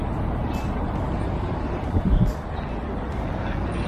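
Steady low rumble of city traffic, with a couple of low thumps about two seconds in.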